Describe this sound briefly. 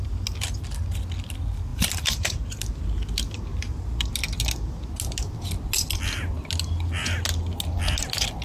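Metal poles of a lightweight folding camping chair frame clicking and clacking as they are pulled apart and folded together, many sharp knocks at irregular intervals over a steady low rumble.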